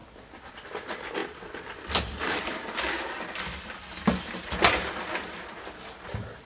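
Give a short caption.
Handling noise: plastic keycaps clattering in a plastic tub of liquid peroxide as a gloved hand works them, with scattered clicks and knocks.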